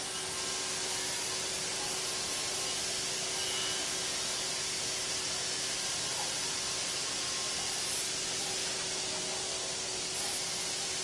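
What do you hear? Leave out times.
Bacci Master-Win 5-axis CNC machining centre cutting solid wood: a steady, loud rushing noise of spindle and cutter.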